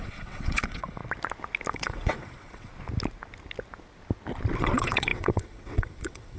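Lake water splashing and gurgling as a hand holds a largemouth bass in the water to release it, heard muffled with the camera partly underwater. Irregular knocks and sloshes throughout, with a busier bout of splashing about four and a half seconds in.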